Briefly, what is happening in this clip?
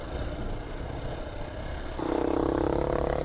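Hero XPulse 200 4V motorcycle on the move: a steady low engine and wind rumble.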